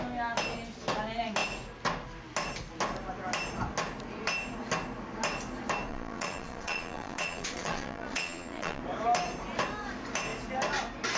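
Hand hammers forging red-hot steel on an anvil: a steady run of blows, about two a second, each with a short metallic ring.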